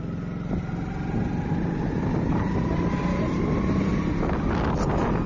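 Motor vehicle running steadily, engine and road noise, with a faint whine that slowly rises in pitch in the middle of the stretch.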